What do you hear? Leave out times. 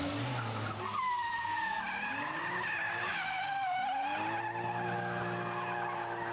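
Drift cars, a Mazda MX-5 among them, sliding through a hairpin with tyres squealing. Their engines are revved hard, the pitch swinging up and down again and again as the throttle is worked through the slide.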